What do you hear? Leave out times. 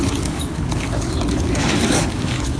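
Footsteps of people and dogs walking on a tarmac road: scattered light steps and clicks over a steady low rumble.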